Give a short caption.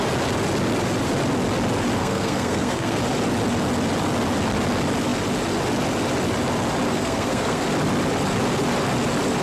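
Sikorsky CH-53 heavy-lift helicopter hovering close overhead, its rotor and turbine engines running in a steady loud roar, with rotor downwash blowing across the microphone.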